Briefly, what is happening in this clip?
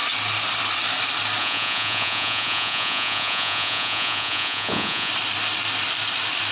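Mutton curry sizzling steadily in a steel pot while it is stirred with a wooden spatula, with a few short knocks of the spatula against the pot. The curry is in its final cooking-down stage, its liquid drying off so the ghee separates.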